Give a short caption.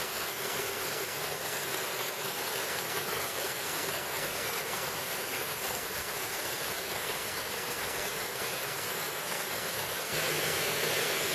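Bridal Veil Falls rushing: a steady, dense roar of falling water.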